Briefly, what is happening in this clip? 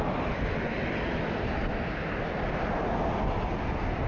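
Motor traffic passing a moving bicycle on a road, over a steady rushing noise.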